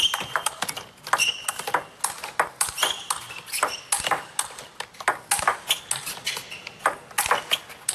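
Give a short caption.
Table tennis rally.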